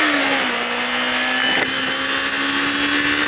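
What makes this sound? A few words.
motorcycle engine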